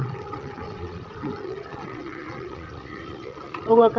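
Thick spiced gravy (kuzhambu) simmering in an aluminium kadai: a soft, steady bubbling with small irregular pops.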